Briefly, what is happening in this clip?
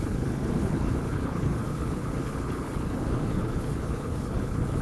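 Trail bikes running at low revs.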